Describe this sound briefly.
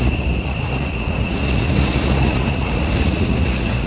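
Wind buffeting a camera microphone during paraglider flight: a steady, fluctuating low rumble.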